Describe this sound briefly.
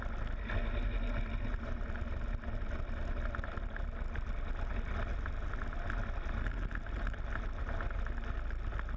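Go-kart engine running at racing speed, heard from a camera mounted on the kart's front plastic fairing, with a heavy low rumble underneath.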